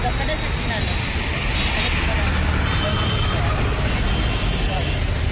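Steady road-traffic noise with a low rumble, growing a little louder around the middle, with faint voices over it.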